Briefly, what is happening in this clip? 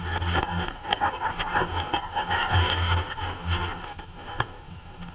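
Wind rushing over an action-camera microphone as a tandem paraglider launches and flies, a steady loud rumble and hiss.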